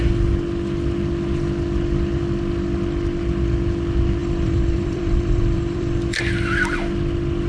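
Steady low hum of a boat's motor with a low rumble underneath, and a single sharp click about six seconds in.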